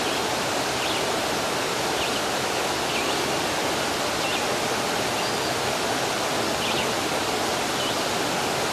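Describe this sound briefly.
Waterfall rushing steadily.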